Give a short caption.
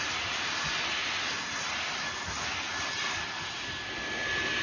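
Levoit cordless pet-hair stick vacuum running continuously as it is drawn along the floor.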